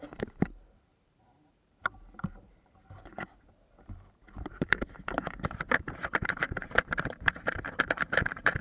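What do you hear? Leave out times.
Knocks, scrapes and rattling from handling right at the camera's microphone.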